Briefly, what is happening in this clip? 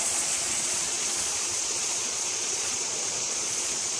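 Shallow creek water running over rocks: a steady, unbroken rushing of flowing water.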